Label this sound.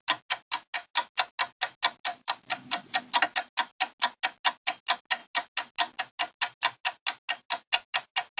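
ticking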